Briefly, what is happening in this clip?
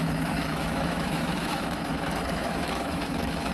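Coal forge fire running under its air blast.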